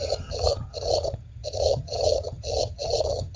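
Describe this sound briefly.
Stylus writing on a tablet screen.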